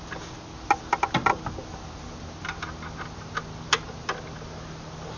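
Metal wrench and breaker bar clinking and tapping as they are worked into place on the serpentine belt tensioner bolt. There is a quick cluster of sharp clicks about half a second in, then a few single taps.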